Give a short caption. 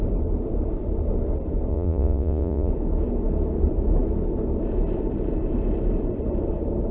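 Steady low rumble of a Russian Railways passenger train running, heard from inside a compartment coach.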